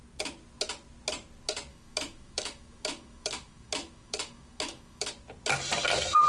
The sound of two antique cuckoo clocks taken on Tascam DR-05 by me.
grandfather-clock, tick, time, clock, cuckoo, ticking, tick-tock